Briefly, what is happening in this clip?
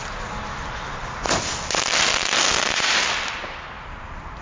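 Nico XXL Crackling Balls, ground crackle fireworks, spraying sparks and going off in dense crackling.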